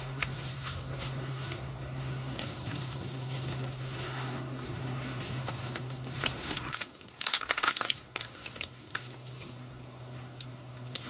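Crinkling of a packet as spoonfuls of brown sugar are scooped out over a cast-iron pot, with light clicks of the spoon. A steady low hum stops about seven seconds in, and the loudest crinkling comes just after.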